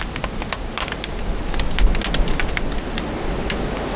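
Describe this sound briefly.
Split firewood burning in the open firebox of a wood furnace, crackling with many irregular sharp snaps and pops over a low rumble.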